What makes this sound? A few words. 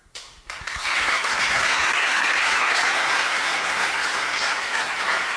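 applause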